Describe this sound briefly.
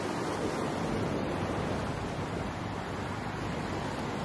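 Ocean surf washing onto the beach, with wind on the microphone: a steady, even rush of noise.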